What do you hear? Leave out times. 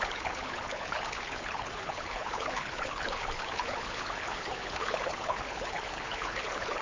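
Small, shallow mountain creek running and trickling over rocks, a steady rush of water.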